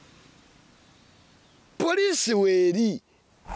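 A man's voice after a pause of about two seconds with only faint background hiss, speaking loudly and briefly with his pitch rising and falling.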